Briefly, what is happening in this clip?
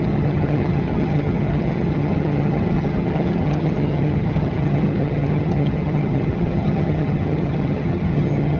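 Boeing 777-300 cabin noise on take-off: the jet engines at take-off thrust heard from inside the cabin during the take-off roll and initial climb.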